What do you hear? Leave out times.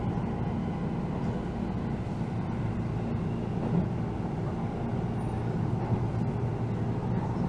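Steady running noise of a Keihan electric train heard from inside the passenger car as it travels at speed.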